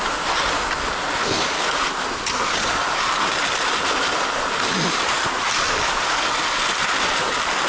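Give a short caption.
Cross-country skis swishing along groomed classic tracks in a steady striding rhythm, with repeated short crunches of poles and skis on the snow.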